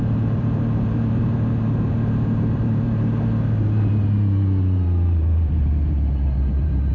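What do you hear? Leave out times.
A vehicle's engine heard onboard.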